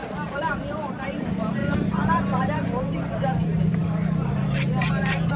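Voices talking over a steady low motor hum, as of a vehicle running close by. A few sharp clicks come about four and a half seconds in.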